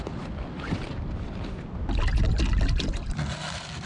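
Nylon stuff sack rustling, then a food packet's contents pouring into a steel cook pot, a dense pattering that starts about halfway through.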